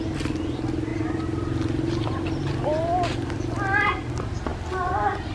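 Young macaques giving a few short, high, wavering squeals in the second half, over a steady low hum.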